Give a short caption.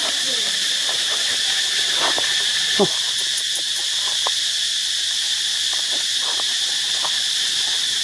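A steady, high-pitched insect chorus.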